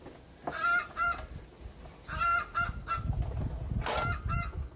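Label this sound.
poultry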